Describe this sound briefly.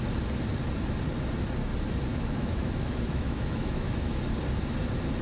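Steady road and engine noise of a car cruising at motorway speed, heard from inside the cabin: an even low rumble with a faint steady hum above it and no change in pace.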